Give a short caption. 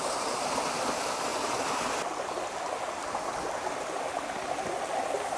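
Waterfall splashing into its pool.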